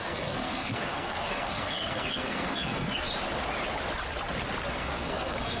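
Steady rush of river water flowing over shallow rapids and rocks. A small bird chirps several times about halfway through, and a low thump comes at about the same time.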